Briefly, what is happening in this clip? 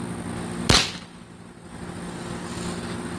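A few light clicks come from handling the gun.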